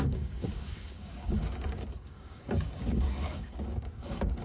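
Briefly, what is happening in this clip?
Clunks and scraping against metal as a heavy battery is handled and slid into a metal battery cabinet. There are two sharp knocks early.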